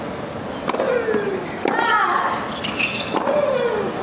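Tennis ball struck by rackets in a rally: three sharp hits about a second or so apart, each followed by a short falling grunt from the player.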